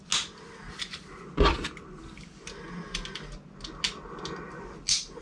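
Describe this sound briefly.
Irregular sharp plastic clicks and ticks of AAA batteries being pressed into a Kyosho Mini-Z car's battery compartment and the parts snapped together.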